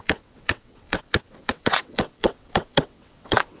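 Stylus tip clicking on a tablet's glass screen during handwriting: a quick, irregular run of sharp clicks, about three or four a second.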